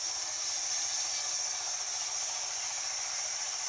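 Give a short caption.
Sawmill band saw running steadily with its blade cutting through wood: a continuous loud, high-pitched whine and hiss.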